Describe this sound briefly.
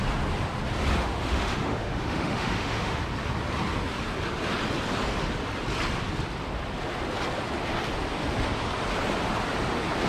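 Water rushing and churning around a river rapids raft, with wind on the microphone.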